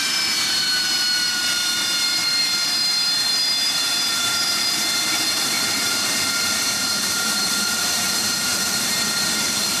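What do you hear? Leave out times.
AV-8B Harrier II jet engine whining steadily at low power.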